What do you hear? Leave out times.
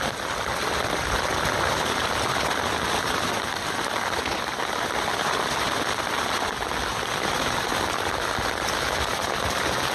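Steady rain falling on floodwater and wet pavement: an even hiss of drops striking standing and running water.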